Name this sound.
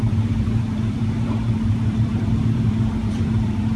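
machine hum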